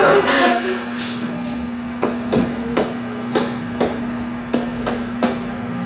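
Chalk clicking and tapping on a blackboard as characters are written, short sharp strikes about two a second.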